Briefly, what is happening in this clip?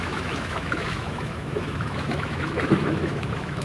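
Steady low hum of a large warship's engines carried across open water, from the helicopter destroyer Kaga under way.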